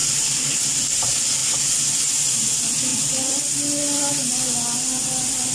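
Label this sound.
frying pan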